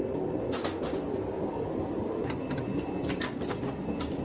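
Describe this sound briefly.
Flywheel-driven mechanical forging press running with a steady rumble, punctuated by irregular sharp metallic knocks as red-hot steel pin blanks are struck in the die and handled with tongs.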